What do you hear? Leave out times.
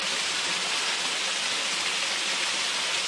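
Waterfall pouring steadily: an even rush of falling water, mostly a high hiss, that holds constant without change.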